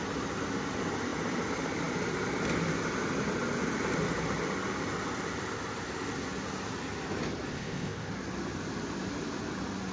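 Rug-cleaning machinery running steadily: a motor hum under an even rushing hiss.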